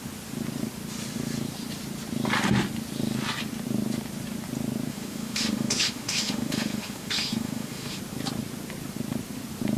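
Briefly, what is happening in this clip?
Calico mother cat purring steadily while in labour with her litter. Scattered soft clicks and rustles sound over the purr.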